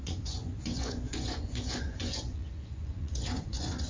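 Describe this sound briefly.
Tabby cat's paw scratching and rubbing on window glass.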